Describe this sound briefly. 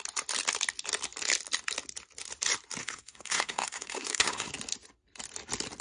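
The foil wrapper of a Metal Universe hockey card pack is torn open and crinkled.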